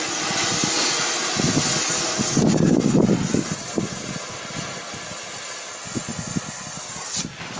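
Compressed air hissing steadily from an air line, thinning and then stopping sharply about seven seconds in. Footsteps crunch on gravel around two and a half seconds in and again near the end.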